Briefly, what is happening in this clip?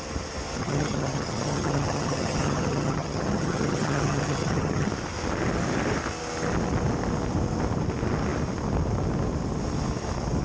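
Snowmobile engine running under throttle through deep snow, its pitch rising and falling over and over as the rider eases off and opens up again, over a steady rush of noise.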